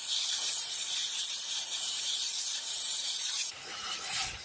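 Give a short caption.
Belt grinder's abrasive belt grinding a steel sword blank.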